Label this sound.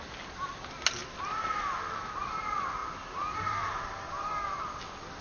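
crow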